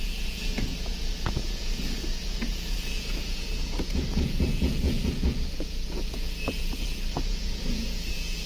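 Short clicks and small rattles of a plastic wiring connector being wiggled and unplugged by hand, over a steady low hum and hiss.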